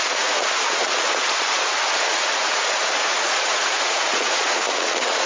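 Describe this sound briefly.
Small mountain stream tumbling over rocks in a little cascade: a steady rush of water.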